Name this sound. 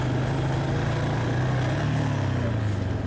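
ATV engine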